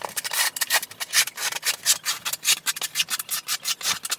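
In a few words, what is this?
hand tool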